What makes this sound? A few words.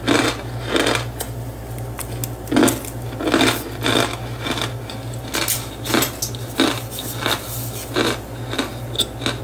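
cornstarch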